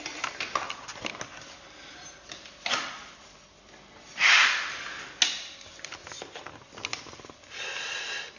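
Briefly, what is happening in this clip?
Metal caulking gun being handled and loaded with a silicone cartridge.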